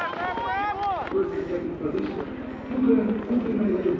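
Indistinct voices, not the commentary, with louder, higher calls in about the first second, then quieter talking.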